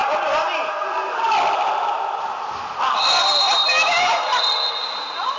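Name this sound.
crowd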